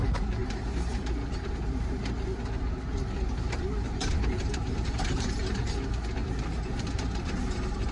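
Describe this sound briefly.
John Deere tractor's diesel engine running steadily under way, heard from inside the cab, with occasional short clicks and rattles.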